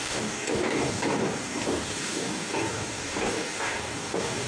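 Tongs stirring and tossing sautéed green beans and carrots in a metal pot: a few soft knocks and scrapes, three close together about a second in, then fainter ones spaced out.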